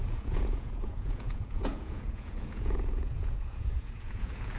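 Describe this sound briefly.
Mountain bike riding fast over a dry dirt trail: wind buffets the camera microphone and the knobby tyres rumble over the ground. A few sharp knocks and rattles come from the bike over bumps.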